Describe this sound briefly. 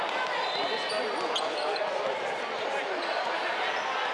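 Indoor basketball game: a ball bouncing on a hardwood court and short sharp knocks of play, under steady, indistinct chatter from players and spectators in a large hall.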